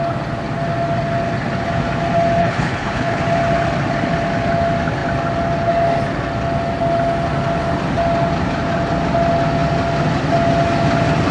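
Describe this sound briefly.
A diesel-hauled train approaches on the rails, its rumble growing steadily louder.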